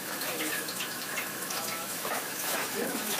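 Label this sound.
paper towel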